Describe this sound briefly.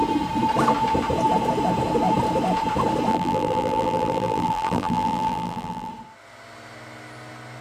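Ender-3-based Voron Switchwire 3D printer printing: stepper motors whine in short pitched runs as the print head moves, over a steady high tone and small clicks.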